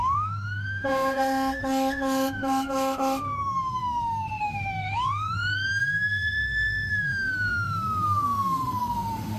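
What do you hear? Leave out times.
Fire engine siren winding slowly down and back up in long repeating cycles.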